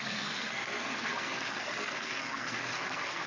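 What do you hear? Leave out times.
Water of a pondless waterfall trickling and splashing steadily over rocks and pebbles down a short stream bed.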